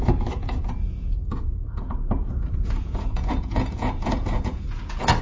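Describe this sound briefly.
Metal clicks, clinks and knocks of hand tools, lineman's pliers among them, working the wires in a steel electrical junction box, as a string of separate sounds with busier clusters now and then.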